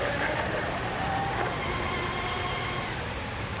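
Radio-controlled quarter-scale shovelnose hydroplane running flat out across a pond: a faint, steady engine whine, drifting slightly in pitch, over a loud steady rushing hiss.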